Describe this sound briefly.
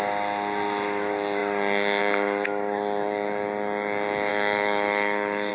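Twin-cylinder engine of a radio-controlled Extra aerobatic model plane running with its propeller.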